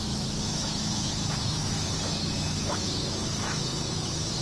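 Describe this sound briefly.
Steady, high-pitched insect chorus, a dense even hiss with a few faint taps.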